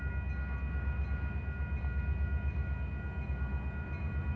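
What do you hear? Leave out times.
Grade-crossing warning bell ringing steadily as a freight train approaches.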